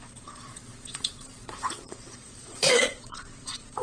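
A person coughing hard once, about two and a half seconds in, after a few faint mouth clicks, with a shorter throaty sound near the end: a reaction to the burn of a freshly bitten Carolina Reaper pepper.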